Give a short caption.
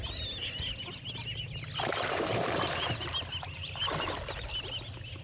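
Ducks and coots calling on a pond.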